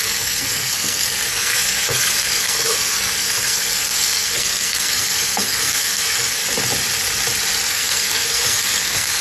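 Spice-coated chicken pieces sizzling with a steady hiss as they fry in hot oil in a pot, stirred with a wooden spatula, with a few light knocks along the way.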